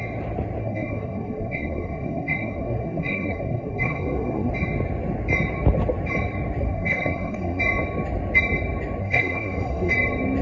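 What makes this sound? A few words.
crossing bell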